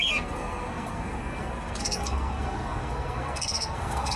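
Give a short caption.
Pet parrots in cages giving short chirps and squawks on and off throughout.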